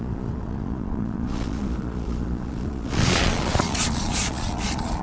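A carbon fishing pole being shipped back after a roach is hooked: a scratchy rubbing of the pole sliding back, starting about three seconds in, over a steady low hum.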